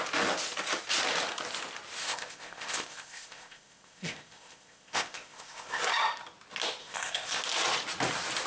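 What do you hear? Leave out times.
Corrugated cardboard and wrapping paper rustling and scraping as they are folded around a parcel, with brown packing tape pulled off a handheld tape dispenser and pressed down several times, with short ripping swishes and clicks.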